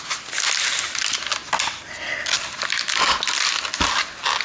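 Corrugated cardboard parts of a cat scratcher tower scraping and rustling as they are slid together, with a hissing scrape about a second in and scattered sharp taps after it.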